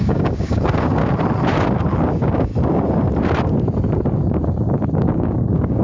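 Wind buffeting the microphone: a loud, steady low rumble with a few stronger gusts.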